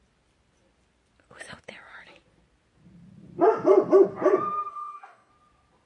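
Great Pyrenees barking: four deep, loud barks in quick succession about three and a half seconds in, followed by a thin, steady howl-like note that holds to the end.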